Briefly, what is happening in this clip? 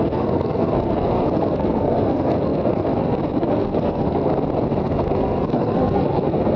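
Steady wind rush buffeting the microphone of a motorcycle riding at speed.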